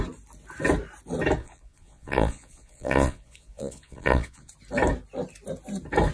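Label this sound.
pig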